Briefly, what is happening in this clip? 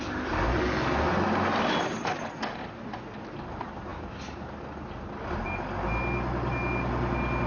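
Truck loaded with bamboo poles manoeuvring, engine running.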